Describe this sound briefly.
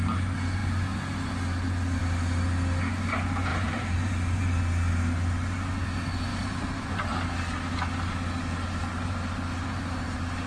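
Hyundai HX210S excavator's diesel engine running steadily, its level swelling and easing several times as the machine digs and swings. Loose rock gives occasional sudden knocks and clatters, about half a dozen across the stretch.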